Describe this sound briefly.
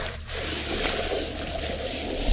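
Radio-controlled car driving through a muddy puddle, water splashing and spraying off its tyres over a steady high motor whine.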